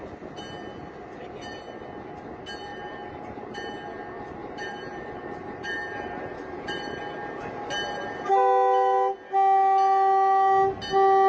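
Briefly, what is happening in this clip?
Diesel switching locomotive rolling slowly by.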